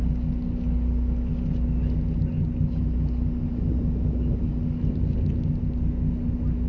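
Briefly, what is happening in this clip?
Fishing boat's engine running steadily: an even, low drone with a constant hum over it that does not change.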